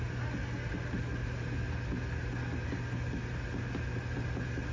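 A steady low mechanical hum, with faint short ticks or rustles scattered over it.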